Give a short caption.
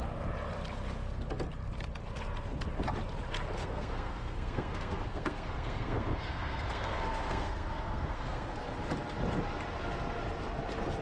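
Wind buffeting the microphone over the water noise of a rowing eight under way, with scattered knocks typical of oars being feathered and squared in their oarlocks during slow strokes.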